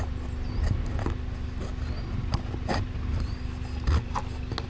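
Suzuki Jimny creeping along a rutted dirt track: the engine runs with a steady low hum while sharp knocks and rattles come every second or so as the vehicle jolts over bumps, the loudest about four seconds in.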